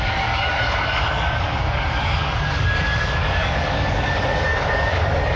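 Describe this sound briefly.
Jet airliner's engines spooling up for takeoff.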